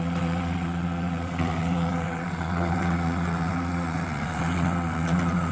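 Kobelco SK200-1 crawler excavator's diesel engine running steadily as it digs and shifts sand, with one sharp clank near the end.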